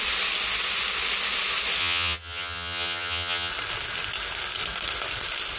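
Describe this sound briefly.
Noodles and vegetables frying in a nonstick saucepan.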